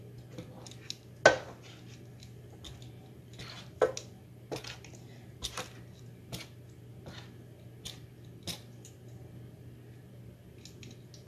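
Kitchen tongs clicking and tapping against an aluminium baking pan as wet wool roving is pushed around in it: a handful of scattered sharp knocks, the loudest about a second in, over a steady low hum.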